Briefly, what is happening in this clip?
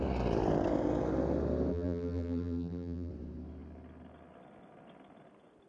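Paramotor two-stroke engine running at low throttle as the trike touches down and rolls on grass.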